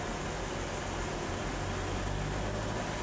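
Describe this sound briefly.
DSB intercity train accelerating away from a station platform.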